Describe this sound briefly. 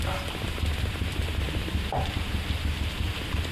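Steel ladle tapping and scraping lightly on a hot dosa griddle as adai batter is spread into a round.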